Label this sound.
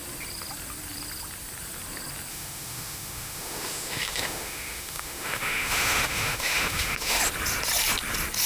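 insects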